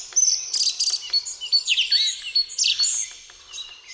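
Songbirds singing, a busy mix of quick chirps and short whistled phrases that fades out after about three seconds.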